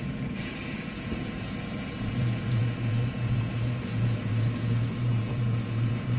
Sound effects > Objects / House appliances
A coca-cola freestyle machine dispensing a soda.